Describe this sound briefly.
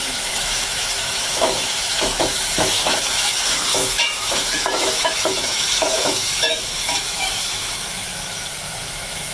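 Tomatoes, green chillies and spices sizzling in hot oil in a metal pot as the masala is fried.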